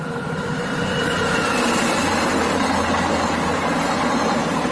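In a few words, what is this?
passenger train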